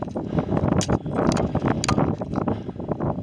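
Wind buffeting the camera microphone as it moves along a dirt forest trail, a dense low rumble broken by irregular knocks and bumps from the rough ground.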